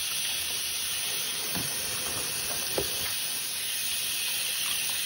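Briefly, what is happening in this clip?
Bathroom faucet running a thin stream of cool water into a towel-lined sink: a steady hiss, with a few faint knocks as a denture brush and dentures are rinsed under it.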